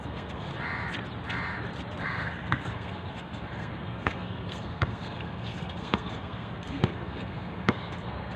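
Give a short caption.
A basketball bouncing repeatedly on a hard outdoor court as players dribble and pass, in sharp irregular thuds, with players' voices calling out now and then.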